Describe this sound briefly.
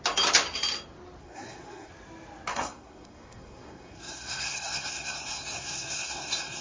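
Metal cookware clanking.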